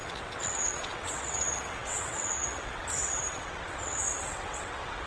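A small bird's high, thin call, a short downward-sliding note repeated roughly once a second, over a steady outdoor background hiss.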